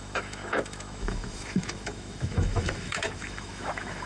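Fishing tackle being handled on a boat: a few sharp clicks and knocks, with a quick double click about three seconds in and some dull low thumps in between, over a low steady hum.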